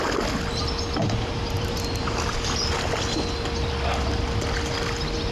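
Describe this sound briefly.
Small splashes and sloshing in pond water.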